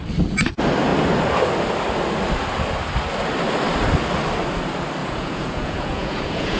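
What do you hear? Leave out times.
Surf washing on a beach with wind buffeting the microphone, a steady rush of noise.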